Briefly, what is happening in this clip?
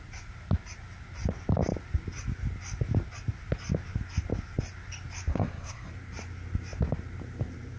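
Scissors cutting through heavy fabric: irregular snips and clicks of the blades closing, with the rustle of the cloth being handled, over a low steady hum.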